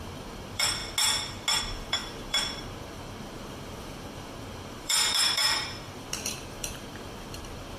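A metal spoon clinking against the rim of a bowl as melted chocolate is knocked off it: five sharp ringing taps in quick succession, then after a pause three more close together, and a few faint taps after those.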